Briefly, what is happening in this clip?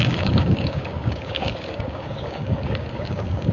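Wind buffeting the microphone of a bicycle ride.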